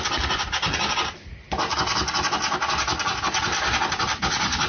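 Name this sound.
scratch card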